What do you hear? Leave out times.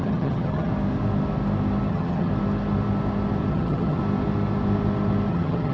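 Airbus A330-300 cabin noise from its Rolls-Royce Trent 700 engines: a steady drone with several even hum tones, heard inside the cabin.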